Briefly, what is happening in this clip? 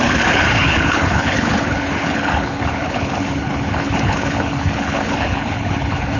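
2009 Arctic Cat Prowler XTX 700 UTV's engine running as it drives around on gravel.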